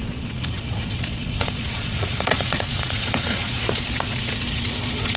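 Curry leaves frying in hot oil with mustard seeds and cumin, a tempering in a stainless steel kadai. It is a steady sizzle that builds from about half a second in, with a few sharp pops and crackles in the middle.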